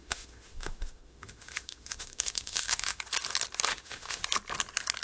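Waxed-paper wrapper of a 1989 Bowman baseball card pack being crinkled and torn open. A few separate clicks come first, then a dense run of sharp crackles from about two seconds in.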